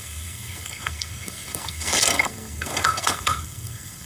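Fried fish pieces tipped from a metal slotted ladle onto a banana leaf: a short rustling slide about two seconds in, then a few sharp taps and clicks.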